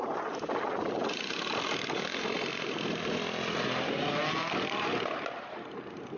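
Motorcycle engine revving, its pitch climbing in several rising glides near the middle as the bike accelerates.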